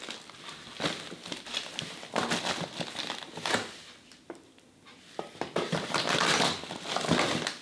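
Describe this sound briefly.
Plastic packaging crinkling and rustling in irregular bursts as a hand rummages inside a shopping trolley bag.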